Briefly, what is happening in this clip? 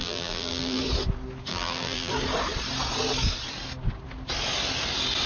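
Pressure washer spraying: a steady spray hiss over a low pump hum. Both stop and restart several times as the trigger is let go and squeezed again.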